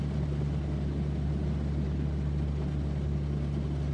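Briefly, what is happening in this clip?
Small outboard motor of a motor launch running steadily at low throttle, a low, even hum over water and wind noise.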